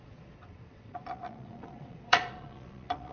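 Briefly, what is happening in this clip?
Metal tools clinking against a dump truck's clutch pressure plate as it is unbolted for a clutch lining replacement.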